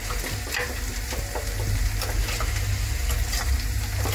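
Steel spoon stirring a runny spice-and-water paste in a small steel bowl, with light scattered clicks of the spoon against the bowl, one sharper about a second in.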